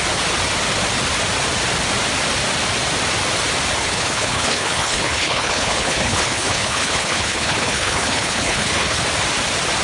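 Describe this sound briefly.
Dry ice blaster's nozzle blasting dried chocolate off a filling line, a loud, steady rush of compressed air with a thin, very high whine on top. It starts abruptly just after the opening and keeps up without a break.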